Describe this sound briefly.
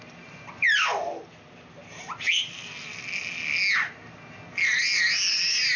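A baby's high-pitched squeals of delight, about ten of them with short pauses between, several sweeping sharply down in pitch.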